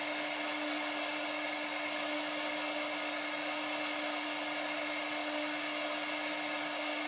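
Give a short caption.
TipTop 1325 CNC router spindle running at a constant speed while its bit carves MDF board: a steady high whine over a constant lower hum, with no change in pitch or level.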